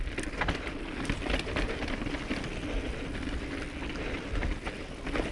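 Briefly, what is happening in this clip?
Mountain bike rolling down bare rock slabs: tyres rumbling over the rock, with frequent knocks and rattles from the bike over bumps and ledges.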